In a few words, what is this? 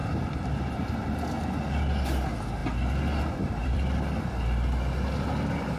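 truck engine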